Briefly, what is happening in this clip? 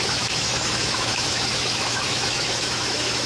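Hummingbird nectar being poured from a jug into a feeder's reservoir.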